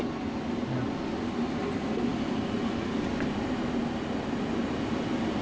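Steady, loud rushing hum of running ventilation machinery: air scrubbers and a duct blower moving air. There is a faint click about three seconds in.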